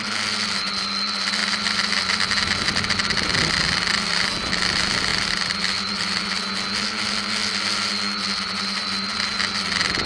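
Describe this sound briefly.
SK450KK2 quadcopter's electric motors and propellers whining steadily in flight, recorded from a keychain camera fixed under the frame. The sound swells louder and rougher a few times.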